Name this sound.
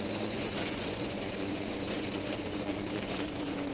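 snowmobile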